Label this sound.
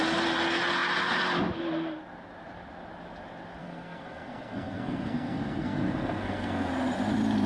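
car engine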